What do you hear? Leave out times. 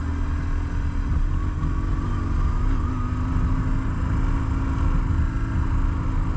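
BMW R1150GS Adventure's air/oil-cooled boxer-twin engine running at road speed, its note rising and falling gently with the throttle, over heavy wind and road noise.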